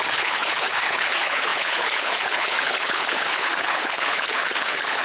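Audience applauding: many people clapping together in a steady, sustained round of applause.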